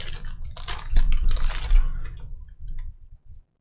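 Foil wrapper of a trading-card pack being torn open and crinkled by hand: a run of crackling rustles, loudest in the middle, thinning out in the last second.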